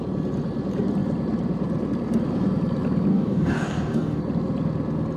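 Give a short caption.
Small boat motor running steadily at a slow trolling speed of about 1.7 mph, a low, even hum with a faint steady whine.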